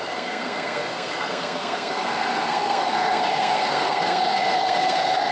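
O gauge model diesel locomotives running on three-rail track, a steady mechanical rolling hum that grows louder as the train approaches.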